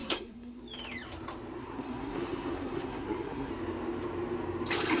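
A couple of clicks and a short sliding scrape with falling squeaks, then a steady hum. A little before the end, water starts running hard from a bathroom shower or tap.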